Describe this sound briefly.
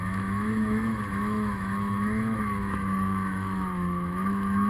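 Snowmobile engine revving up and down while ploughing through deep powder.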